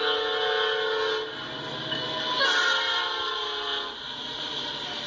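Freight locomotive's multi-chime air horn sounding for a grade crossing: a long chord blast, a second long blast about a second later, and a third starting near the end, as a CN SD70ACe diesel passes.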